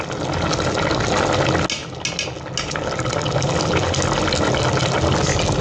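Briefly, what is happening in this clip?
A pot of chana dal, chicken and water bubbling at a steady boil, with a few short metal clinks of a fork against the pot.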